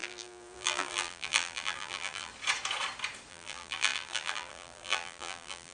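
Irregular light clicks and clatters of metal parts being handled and fitted by hand. A steady hum is there at first and stops about a second in.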